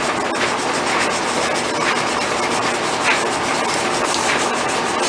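Colour pencil rubbing back and forth on a workbook page, colouring in a shape: quick, even scratchy strokes.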